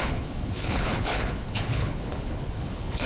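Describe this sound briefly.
Chef's knife chopping blanched wild greens on a wooden cutting board.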